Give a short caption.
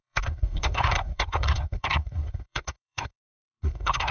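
Typing on a computer keyboard: rapid key clicks in bursts, with short pauses between them.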